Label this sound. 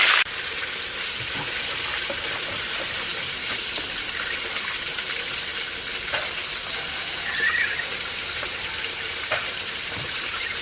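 frying oil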